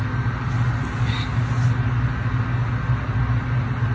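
A steady low hum or rumble in the room, unchanging throughout, with no speech.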